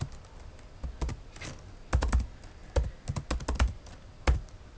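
Typing on a computer keyboard: keystrokes clicking in short irregular runs with brief pauses between them.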